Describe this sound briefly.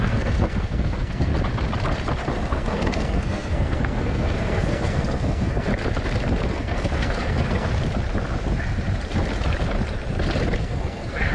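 Mountain bike ride recorded on a bike-mounted camera: wind buffeting the microphone, steady tyre noise on the trail and a constant patter of small knocks and rattles from the bike over rough ground.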